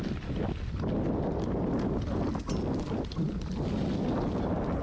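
Mountain bike ridden over a rough dirt trail: tyre noise with the bike rattling and knocking over bumps many times a second, under wind noise on the microphone.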